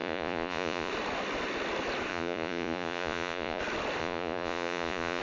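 Steady engine and wind noise in the open cockpit of a de Havilland DH.82A Tiger Moth in flight, from its Gipsy Major four-cylinder inverted engine and propeller.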